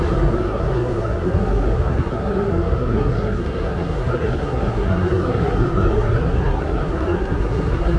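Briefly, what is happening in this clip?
Car ferry's engines and propellers running as it manoeuvres beside the dock: a steady low drone with a few held tones.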